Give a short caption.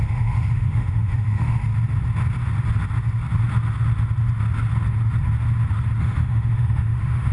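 Steady rumble of wind and road noise from a vehicle driving at speed, picked up by an outside-mounted camera.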